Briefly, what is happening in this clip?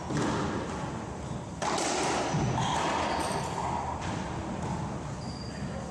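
Racquetball rally: about five sharp smacks of racquets striking the ball and the ball hitting the court walls, each ringing on in the enclosed court's echo.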